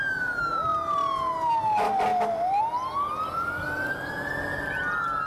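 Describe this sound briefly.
Fire engine siren wailing: a pitch that rises slowly, falls, and rises and falls again, starting and stopping abruptly.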